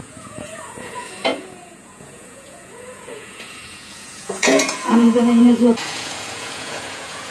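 Wooden spatula stirring rice and lentils in a sizzling pot, with scraping and a few sharp clicks against the pot. About four seconds in, a sharp knock followed by a short steady tone.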